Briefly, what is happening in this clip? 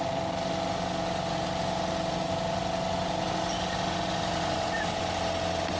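Toyota Corolla GLi's four-cylinder VVT-i petrol engine idling steadily, with a few light clicks.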